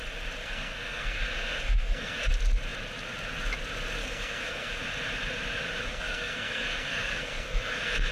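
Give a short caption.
Wind rushing over a helmet-mounted camera and knobby tyres rolling on a dirt trail as a full-suspension downhill mountain bike descends at speed.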